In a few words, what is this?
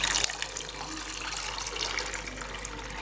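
water pouring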